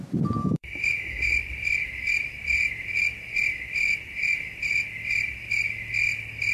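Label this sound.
chirping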